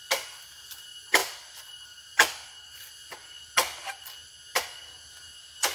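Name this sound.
knocking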